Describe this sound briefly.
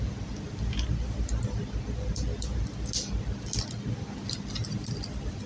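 Side-cutting pliers snipping and prying the metal casing off a zinc-carbon AA battery: faint, irregular clicks and snips.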